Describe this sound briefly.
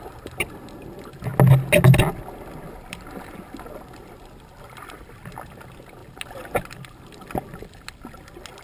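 Underwater sound recorded through a handheld camera's housing.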